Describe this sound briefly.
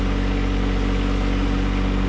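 John Deere 1025R compact tractor's three-cylinder diesel engine running steadily while the tractor is driven.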